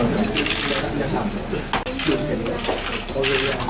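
Camera shutters firing in about five short bursts of rapid clicks over people talking.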